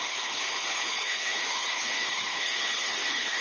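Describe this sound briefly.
Nova NHP 8100/05 1200-watt foldable hair dryer running steadily on its hot-air setting: an even rushing blow of air with a faint, steady high whine from the motor.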